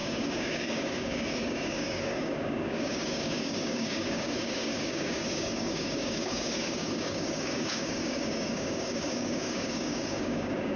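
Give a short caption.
Noritsu QSF V50 film processor running: a steady mechanical hum and whir, with two faint clicks late on.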